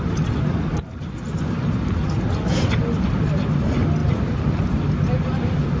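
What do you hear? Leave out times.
Steady city street noise.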